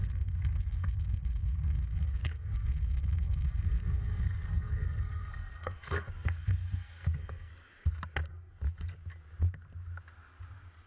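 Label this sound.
wind noise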